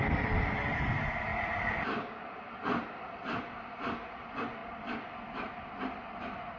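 Steam locomotive hissing steadily, then, after a cut about two seconds in, a steam locomotive's exhaust chuffing at about two beats a second, the beats quickening slightly.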